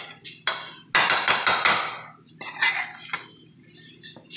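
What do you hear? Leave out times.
A metal serving spoon scraping and clinking against the side of a metal pot as cooked rice with pigeon peas is stirred up from the bottom. The clinks come in quick runs.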